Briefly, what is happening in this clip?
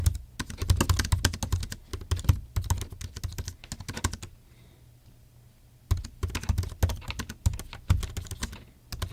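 Typing on the built-in scissor-switch keyboard of a 2021 14-inch MacBook Pro.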